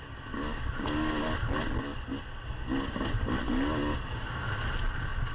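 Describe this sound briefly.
Beta 300 RR two-stroke dirt bike engine revving up and down.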